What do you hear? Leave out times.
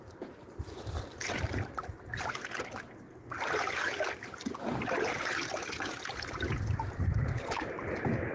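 Water splashing, trickling and sloshing in a plastic tub as amethyst plates are rinsed by gloved hands.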